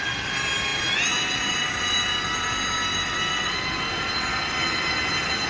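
Ronin power rope ascender's electric motor whining as it winches a tool bag up the rope under remote control. The high whine of several tones steps up in pitch about a second in, and a little again about three and a half seconds in.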